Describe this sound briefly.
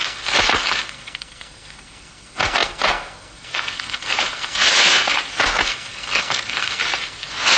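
Paper dummies being struck and torn: dense crackling and ripping of paper mixed with sharp cracks of hits.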